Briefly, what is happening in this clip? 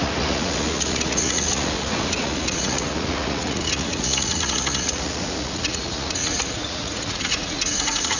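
Low, steady rumble of subway-station ambience.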